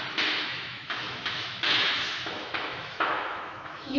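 Chalk tapping and scratching on a blackboard as words are written: a run of short, sharp strokes about two a second, each with a brief echo.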